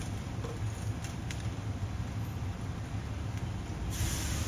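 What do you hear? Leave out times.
A motor vehicle's engine idling with a steady low rumble.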